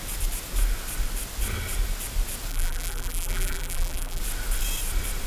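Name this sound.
breathing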